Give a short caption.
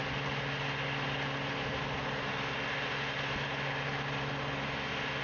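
Claas Mega Dominator 202 combine harvester running steadily under load while cutting and threshing wheat: a constant drone of engine and threshing machinery with a low, even hum.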